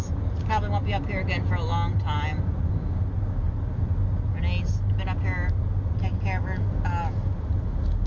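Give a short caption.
A person talking over the steady low rumble of road and engine noise inside a moving car's cabin.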